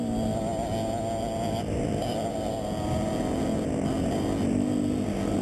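Husqvarna TE 250 enduro motorcycle's single-cylinder four-stroke engine running under way on a dirt track, its pitch dipping and rising as the throttle is eased and opened.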